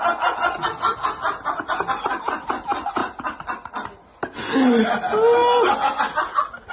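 A person laughing: quick, rapid snickering for about four seconds, then after a brief pause a louder, drawn-out laugh with the pitch sliding up and down.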